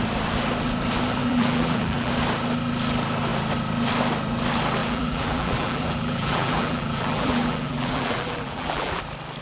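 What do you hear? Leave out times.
Small outboard motor on a dinghy running on the water.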